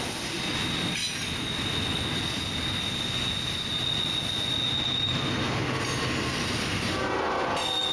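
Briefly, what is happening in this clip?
A CSX double-stack intermodal freight train rolling past at a grade crossing, with a steady rumble of wheels on rail.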